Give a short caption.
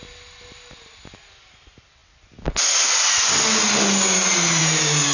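Skil hand router's motor spinning down after being switched off.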